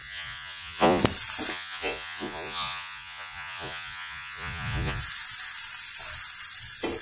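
Chopped tomato, carrot and scrambled egg sizzling in oil in an aluminium kadai as they are stirred, with a steady high hiss and scattered scrapes and taps of the stirring utensil against the metal pan.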